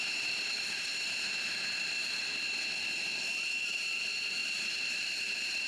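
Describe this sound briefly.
F-15J Eagle's twin Pratt & Whitney F100 turbofan engines running steadily at ground idle, a loud jet whine with several high tones held level over a rushing noise.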